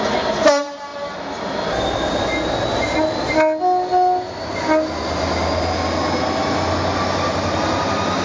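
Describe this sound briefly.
British Rail Class 66 diesel freight locomotive's two-tone air horn played as a long multi-note sequence of short high and low blasts.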